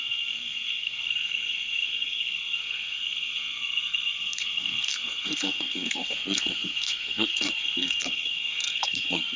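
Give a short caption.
Night ambience of steady cricket chirring with an owl hooting.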